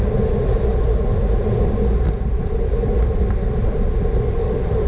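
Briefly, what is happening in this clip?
Loud, steady wind and road rumble on a GoPro riding with a racing bicycle at speed, with a few faint clicks now and then.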